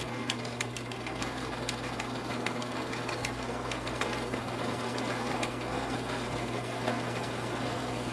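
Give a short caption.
Metalworking machine spindle running steadily with a constant motor hum while a countersink bit cuts countersinks for bolt holes in a steel angle rail, with a rough, irregular chatter of the cutter on the steel.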